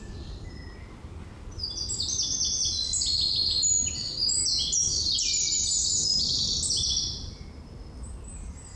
Mont-Saint-Guibert, Belgique - In the woods
Recording of the birds singing in the forest, on a spring sunday morning. It's not exactly a forest but a small wood in a quite big city, so there's a lot of distant noises : trains, cars, planes. I listed, with french name and english name (perhaps others, but not sure to recognize everybody) :
Fauvette à tête noire - Eurasian Blackcap
Rouge-gorge - Common robin
Merle noir - Common blackbird
Pigeon ramier - Common Wood Pigeon
Mésange bleue - Eurasian Blue Tit
Mésange charbonnière - Great Tit
Corneille noire - Carrion Crow
Pic vert - European Green Woodpecker
Choucas des tours - Western Jackdaw